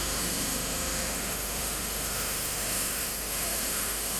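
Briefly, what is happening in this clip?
Sheep-shearing machine's handpiece running with a steady buzz as it cuts through a sheep's fleece.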